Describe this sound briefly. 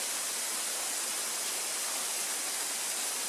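Small cascading waterfall, about 10 to 12 feet high, with thin streams of water splashing steadily down rock ledges into a shallow pool. It makes an even, unbroken rush of falling water, bright and hissy with little low rumble.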